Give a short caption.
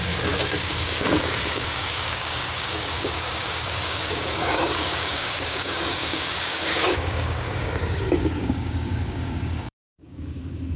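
Vegetables sizzling in hot oil and spice paste in a large metal wok, with a metal spatula scraping and knocking against the pan now and then as they are stirred.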